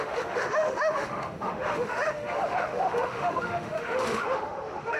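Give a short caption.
A large pack of kennelled dogs barking, yipping and whining all at once in a dense, overlapping chorus.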